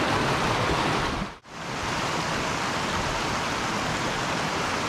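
Mountain stream rushing over rocks: a steady wash of running water. It cuts out for a moment about a second in, then comes back just the same.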